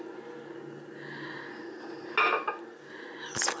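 A serum bottle being handled and set down on a hard countertop, ending in a sharp knock near the end, over a low steady hum.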